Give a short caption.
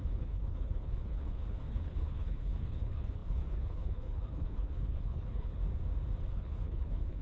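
Steady low rumble and hum aboard a ferry under way, with a few faint constant machine tones over it and no distinct events.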